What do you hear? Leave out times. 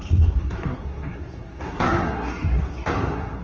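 Squash rally on a glass court.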